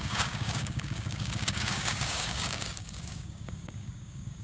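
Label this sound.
monkey eating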